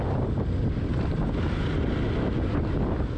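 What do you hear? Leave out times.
Steady, loud wind noise buffeting the microphone of a moving motorcycle, with road and engine rumble underneath.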